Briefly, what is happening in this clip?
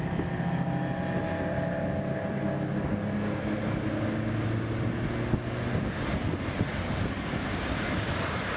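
Jet noise from the four turbofan engines of a Boeing C-17 Globemaster III flying low on approach.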